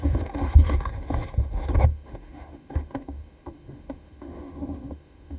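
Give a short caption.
Footsteps crunching and scraping on loose rock and gravel, heard as irregular clicks and scuffs.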